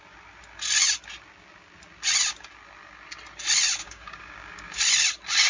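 Hobby servo in a 3D-printed InMoov robot hand's wrist whirring in five short bursts, about every second and a half with the last two close together, as it turns the wrist through its printed gearing; the gearing holds without slipping.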